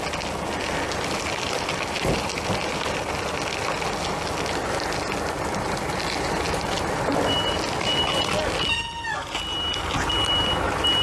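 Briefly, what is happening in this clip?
Steady vehicle noise.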